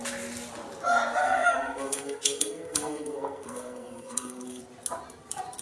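A rooster crows once, about a second in, for about a second, over steady humming tones, followed by a few sharp clicks.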